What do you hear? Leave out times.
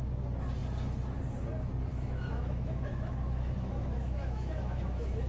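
River boat's engine running with a steady low hum, under the mixed chatter of passengers talking.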